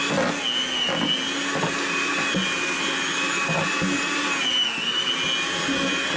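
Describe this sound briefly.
Electric hand mixer running steadily through thick, heavy paper clay of wet cellulose insulation, its motor whine dipping in pitch now and then as the beaters labour under the load. Scattered light knocks sound as it works.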